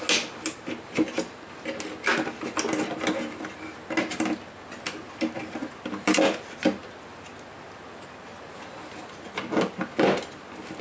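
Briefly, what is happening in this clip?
Scattered, irregular clicks and taps of a small screwdriver and plastic and circuit-board parts being handled as an Asus Eee PC 701SD netbook's motherboard is unscrewed and freed from its plastic base.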